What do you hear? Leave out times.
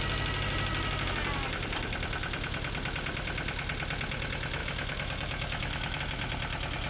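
Satoh Mitsubishi Bull compact tractor's engine running, driving a King Kutter II PTO rotary tiller through soil.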